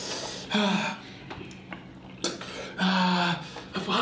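A man clears his throat and sighs, his throat burning from an extremely hot sauce. A spoon scrapes in a carton of ice cream, with one sharp click about halfway through.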